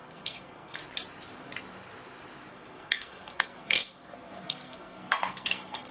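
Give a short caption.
Scattered clicks and light clatter of hard plastic cordless power tools being handled.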